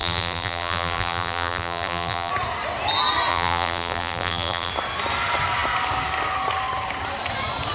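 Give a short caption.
Volleyball game sounds: the ball being struck and bouncing.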